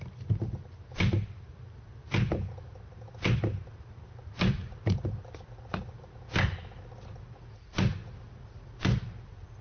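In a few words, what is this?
knife spine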